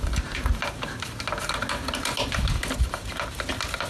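Light, irregular clicks and taps as a Torx T30 screw is turned in by hand to refit the motorcycle's chain guard, with small metal-on-plastic handling noises.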